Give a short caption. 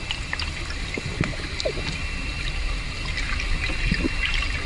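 Underwater ambience.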